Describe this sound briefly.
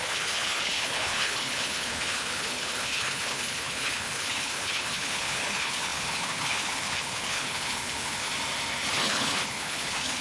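High-pressure water jets from an ATL-5000 automated bundle-cleaning lance, a system rated up to 20,000 psi, blasting the outside of a heat exchanger tube bundle. The spray gives a loud, steady hiss.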